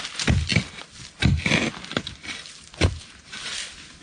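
A long-handled digging spade jabbed repeatedly into the ground, giving about seven sharp thuds at irregular intervals, the loudest about one and a half seconds in.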